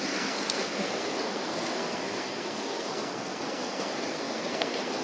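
Sea waves washing and swirling against the rocks at the water's edge: a steady rush of surf.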